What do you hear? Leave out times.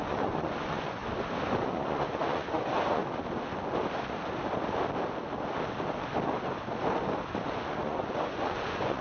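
Wind buffeting the microphone of a motorcycle at highway speed: a loud, steady rush that swells and dips constantly.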